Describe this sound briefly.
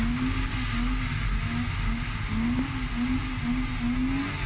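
BMW E30's engine revving up and down again and again as the car is driven hard on snow.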